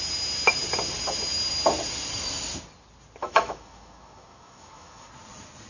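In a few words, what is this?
drill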